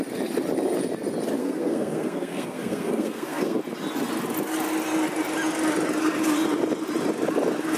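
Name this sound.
engine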